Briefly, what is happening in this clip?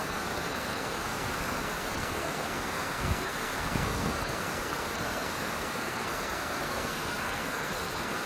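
Wachirathan Waterfall's steady rush of heavy falling water, broken a few times by brief low bumps.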